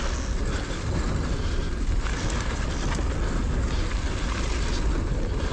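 Steady wind noise buffeting an action camera's microphone, with a heavy low rumble, mixed with the tyre noise of a mountain bike riding a dirt jump trail at speed.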